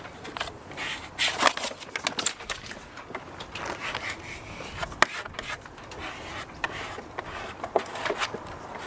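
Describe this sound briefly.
Small applicator card rubbed over the transfer sheet of vinyl decal letters on a boat's gelcoated hull, burnishing them down: irregular scraping strokes and clicks.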